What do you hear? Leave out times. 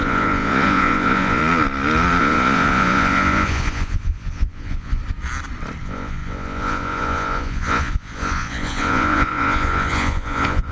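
KTM 250 SX-F four-stroke single-cylinder motocross engine.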